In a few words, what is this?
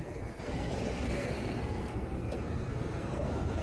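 car engine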